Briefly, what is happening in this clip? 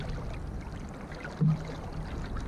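Canoe moving down a river, water washing and trickling along the hull as it is paddled, with three sharp knocks.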